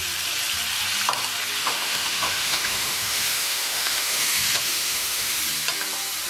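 Pork ribs sizzling in a wok of bubbling braising sauce, stirred with a wooden spatula. The spatula clicks sharply against the steel wok now and then.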